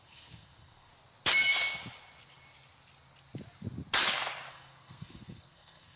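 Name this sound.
gunshot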